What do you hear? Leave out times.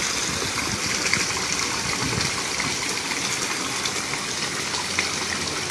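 Water spilling steadily from a pool's sheer-descent waterfall into the pool: a continuous splashing trickle.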